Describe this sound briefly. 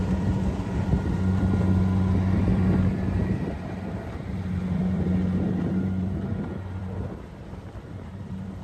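Kubota DC-70 Plus combine harvester running as it cuts rice: the steady drone of its diesel engine and threshing machinery, with a low engine hum that swells and fades several times.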